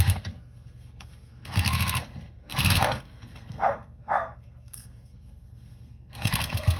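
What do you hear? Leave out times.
Home sewing machine stitching through thick quilt layers of denim, batting and flannel binding in short stop-and-start runs: four runs.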